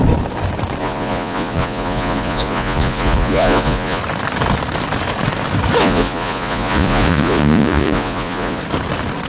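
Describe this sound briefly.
Heavy rain pouring down and pattering on a nylon tent, with scattered knocks and rustles.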